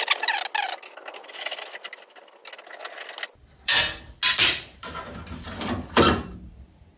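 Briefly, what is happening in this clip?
A screwdriver backs out the small Phillips screws of a car's headlight retaining ring, with faint scraping and rustling.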